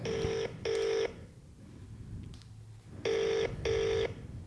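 British telephone ringback tone from a mobile phone on speaker: two double rings, "ring-ring", about three seconds apart, the outgoing call ringing and not yet answered.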